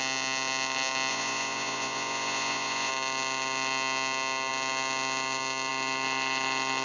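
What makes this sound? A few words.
TIG welding arc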